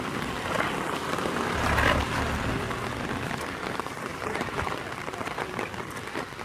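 Steady rain falling, an even hiss of drops, with a brief low rumble about two seconds in.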